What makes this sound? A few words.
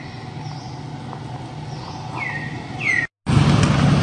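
bird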